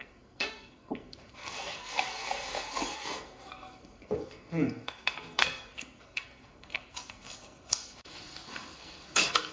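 Chopsticks clicking and scraping against a bowl as someone eats, with scattered sharp clinks and knocks of tableware. About four and a half seconds in there is a brief low falling vocal sound, and near the end a louder clatter.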